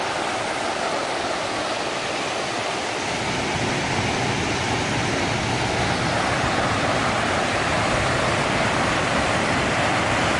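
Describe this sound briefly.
Waterfall and the creek below it rushing.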